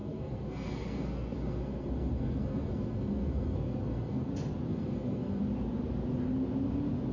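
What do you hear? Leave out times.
Vienna U-Bahn train at a station: a steady door warning tone sounds.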